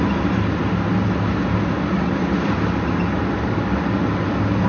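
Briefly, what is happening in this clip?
Steady road and engine noise inside a moving car's cabin, a low even drone.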